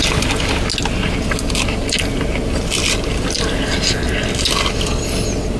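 Close-up chewing and crunching of a fresh lettuce salad, with scattered short, sharp clicks and crunches.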